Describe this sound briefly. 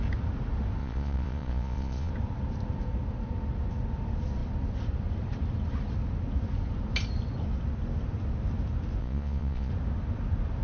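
Cabin noise of an E5-series Shinkansen running along the line: a steady low rumble.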